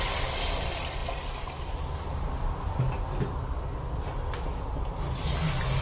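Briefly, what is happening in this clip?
Stock being poured from a glass jug into a steel pot of fried mutton trotters and masala.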